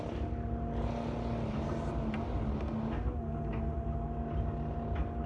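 Excavator's diesel engine running steadily, heard from the cab: a constant low rumble with a steady whine held over it.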